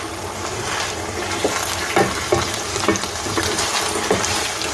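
Raw chicken pieces sizzling in hot oil with fried onions in a nonstick kadai over high heat, stirred with a wooden spatula that knocks against the pan several times.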